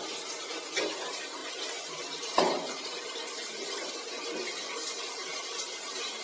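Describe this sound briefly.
Steel pots, a pressure cooker and a lid being washed by hand in a kitchen sink.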